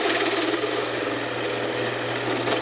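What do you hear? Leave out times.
Small portable drill press running a hole saw through a metal bracket plate: a steady motor hum under the grinding of the cut.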